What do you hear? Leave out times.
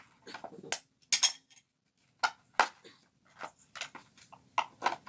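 A steel hand tool scraping and picking at the inside of a hollowed coconut shell, with irregular scrapes, clicks and light knocks of tool on shell.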